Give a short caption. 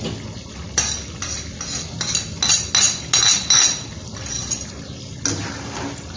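A spatula clinking and scraping against a plate and a wok.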